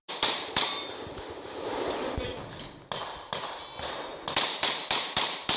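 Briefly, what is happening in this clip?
Handgun shots fired in rapid strings at steel plate targets, each string a quick run of sharp cracks with the metallic clang of hit steel ringing after them.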